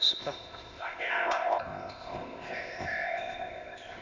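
Basketball game sounds echoing in a sports hall: the ball bouncing on the wooden court, a sharp sneaker squeak just after the start, and players' voices calling out.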